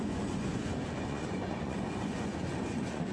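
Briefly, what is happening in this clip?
LHB passenger coaches of an express train running through a station at speed close by: a loud, steady rumble of wheels on rail with a continuous clickety-clack.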